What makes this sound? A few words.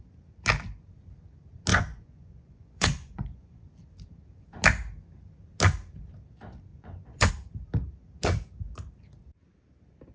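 slime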